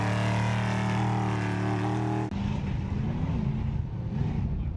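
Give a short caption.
Off-road race truck engines revving hard and easing off again and again as the trucks drive around a dirt track.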